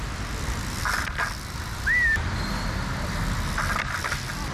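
Steady low rumble of city traffic, with a couple of short knocks and a brief high squeak about two seconds in. A BMX bike's tyres roll over the tiled paving close by near the end.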